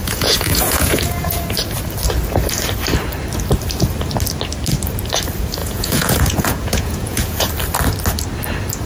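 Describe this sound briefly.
Newborn American Bully puppy suckling milk from a baby bottle: faint, irregular clicks and smacks of sucking.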